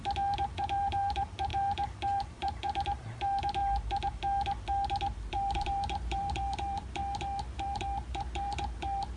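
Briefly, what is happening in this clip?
Morse code sent by hand on a Begali Spark straight key: the Icom IC-725's CW sidetone, a single steady beep, keyed on and off in dots and dashes, with the light clicking of the key's contacts under each element.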